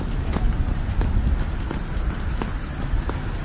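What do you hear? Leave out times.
Steady high-pitched insect chorus, a fast even trill, with a low rumble underneath.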